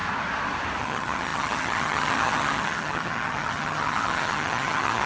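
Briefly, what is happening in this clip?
Steady traffic noise from a busy multi-lane freeway: the even hum of many cars' tyres and engines passing below.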